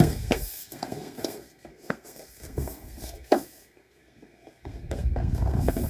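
Cardboard product box being handled: fingers rubbing and tapping on the paperboard as it is turned on end and its end flap worked at, with a sharper tap about three and a half seconds in and a longer low rub near the end.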